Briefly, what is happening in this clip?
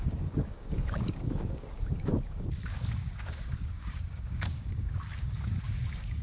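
Wind buffeting the microphone in a low, constant rumble, with choppy sea water slapping and splashing against a kayak in many short, irregular knocks.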